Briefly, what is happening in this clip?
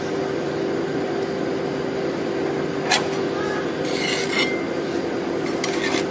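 Metal spatula scraping and pushing frozen ice cream along a stainless-steel cold plate to roll it up, with scattered sharp scrapes and clinks of the blade on the steel, over a steady hum from the ice-cream machine.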